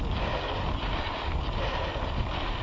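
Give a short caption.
Wind rushing over the camera microphone on a moving mountain bike, with the knobby tyre rolling on asphalt and faint knocks and rattles from the bike.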